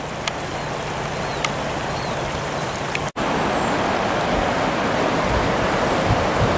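Floodwater rushing over flooded fields, a steady noise. It gets louder after a cut about halfway through, and wind buffets the microphone near the end.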